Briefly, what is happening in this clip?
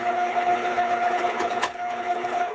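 Kenmore Elite 6-quart bowl-lift stand mixer running on cookie dough, a steady motor whine with a few sharp knocks from the bowl. The knocks go with the bowl working loose, which the owner counts against the Kenmore.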